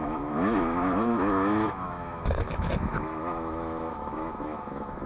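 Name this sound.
motorcycle engine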